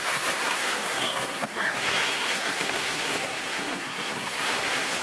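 Floodwater washing and sloshing in a steady rush, with wind buffeting the microphone.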